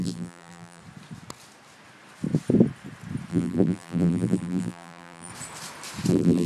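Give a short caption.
Irregular runs of low thuds from footsteps on grass and dry fallen leaves, with light rustling of the leaves between them.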